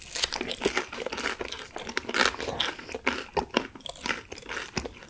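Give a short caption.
Close-miked chewing of a mouthful of pepperoni pizza.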